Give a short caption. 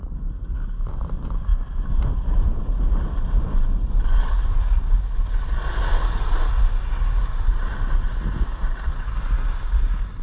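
Wind buffeting the microphone of a skier going fast downhill, a heavy rumble throughout.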